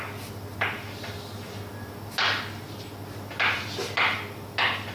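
Chalk tapping and scraping on a blackboard as symbols are written: about seven sharp, irregular taps, the loudest about two and a half seconds in, over a steady low hum.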